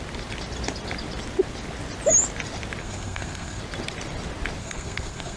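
A California quail pecking seed off a board: a scatter of quick, light taps. Two short, louder low notes come a little under and a little over one and a half seconds in, and a brief high chirp about two seconds in.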